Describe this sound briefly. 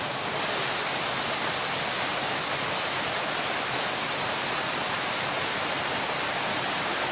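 Water rushing down a partly frozen waterfall, still running beneath its icicles: a steady rushing noise that shifts in tone a couple of times.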